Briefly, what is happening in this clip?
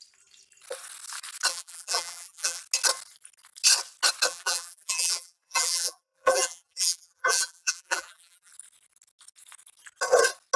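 Metal spatula stirring sliced onions and green chilies in a metal karahi, scraping and striking against the pan in a run of sharp, irregular clinks. A soft sizzle comes first as the onions go into the hot oil.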